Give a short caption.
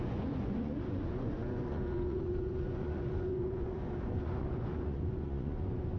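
Jet ski's Kawasaki 1100 two-stroke engine running loud at high, steady revs at speed, over a constant rush of water and wind.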